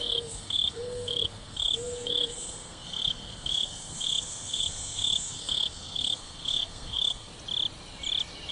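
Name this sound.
insect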